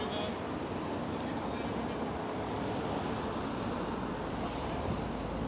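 Road traffic noise on a city street with a murmur of voices; a car drives past near the end.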